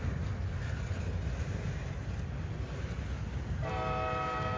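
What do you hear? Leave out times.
Double-stack intermodal train rolling past, its well cars rumbling steadily over the rails.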